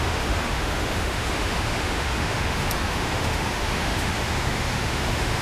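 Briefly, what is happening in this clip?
Steady, loud rush of river water running over rapids: an even hiss with a deep rumble beneath it.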